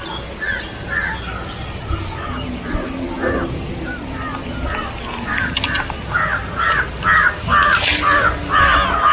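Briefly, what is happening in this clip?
Crows cawing over and over.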